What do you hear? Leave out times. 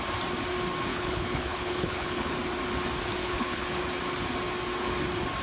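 Steady machinery hum from the docked paddlewheeler Creole Queen: a held low droning note with a fainter higher tone over a rushing noise.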